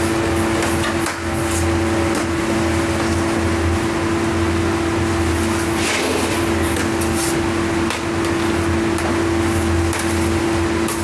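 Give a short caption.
Steady machine hum with a constant tone, under scattered light knocks and clatter on stainless-steel worktables and trays, and a few brief rustles of the plastic sheet covering the dough balls as they are handled.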